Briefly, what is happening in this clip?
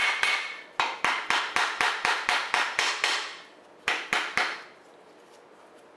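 Rapid light taps of an orange plastic-headed mallet on the main bearing caps of a Chrysler 440 block, seating the caps down over their studs.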